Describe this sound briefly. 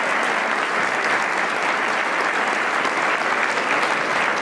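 A large audience applauding steadily, the dense clatter of many hands clapping at once.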